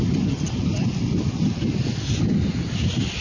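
Hoofbeats of a horse on soft arena dirt as it goes from a trot into a canter, growing fainter as it moves away.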